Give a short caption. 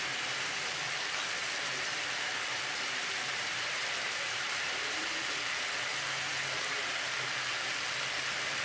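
Vegetable sauce sizzling and bubbling steadily in a non-stick frying pan over a high gas flame, stirred with a ladle.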